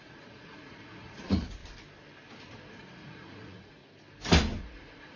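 Hoover DynamicNext washing machine draining after its wool wash: a steady drain-pump hum, with two loud thumps about three seconds apart.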